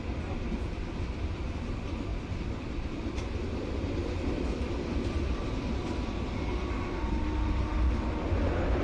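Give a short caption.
Electric tram-train running along the railway, heard from inside the cab: a steady rumble of wheels on rail, with the traction motors' faint whine drifting slowly in pitch and scattered clicks and knocks over the track.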